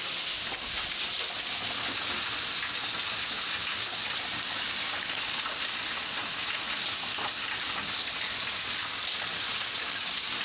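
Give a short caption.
Hailstones pelting down hard: a loud, steady hiss made up of countless small ticking impacts.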